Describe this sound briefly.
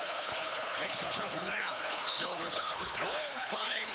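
Steady arena crowd noise during live basketball play.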